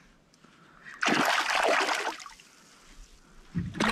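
A hooked fish thrashing and splashing at the lake surface beside a canoe: a short burst of splashing about a second in, then heavier splashing near the end.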